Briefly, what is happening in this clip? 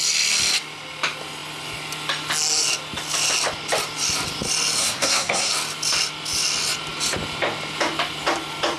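Wood lathe running with a steady motor hum while the spinning wooden chair leg is worked: a rasping, scraping rub against the wood, full of short rapid clicks.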